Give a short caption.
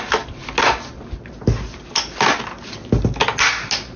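Bottom cover of an HP ZBook Power G7 laptop being pressed back onto the chassis: a run of irregular sharp clicks and snaps as the cover's edge clips seat, with light handling knocks between.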